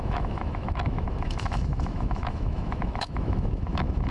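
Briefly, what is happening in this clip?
Mountain bike ridden fast down a dirt forest trail: a steady rumble of wind on the microphone and tyres on dirt, broken by frequent irregular clicks and knocks as the bike rattles over bumps and roots.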